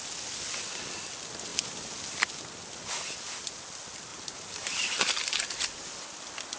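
Wood campfire burning with scattered sharp crackles and pops over a steady hiss, and a busier stretch of crackling and rustling a little past the middle.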